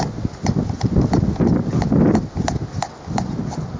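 A steady string of sharp clicks, each with a dull knock under it, about two a second, like hoofbeats or hard footsteps.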